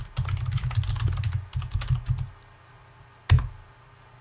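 Typing on a computer keyboard: a quick run of keystrokes for about two and a half seconds, then a pause and one single louder key press about three and a half seconds in.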